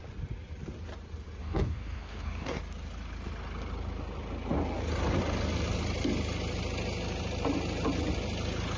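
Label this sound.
car engine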